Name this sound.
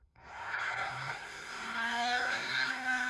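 rotary tool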